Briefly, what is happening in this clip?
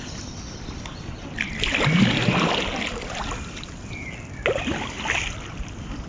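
Kayak paddles dipping and splashing in calm river water, with trickling drips.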